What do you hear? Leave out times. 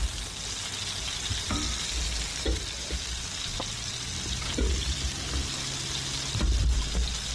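Sausage patties frying in bacon grease in a cast-iron skillet: a steady crackling sizzle. A wooden spoon scrapes and taps against a pan now and then as scrambled eggs are scooped out.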